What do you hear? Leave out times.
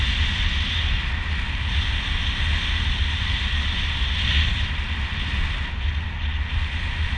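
Airflow rushing over the microphone in flight under a speedflying wing.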